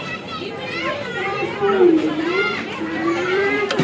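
Overlapping voices of adults and children chattering, with no other clear sound standing out.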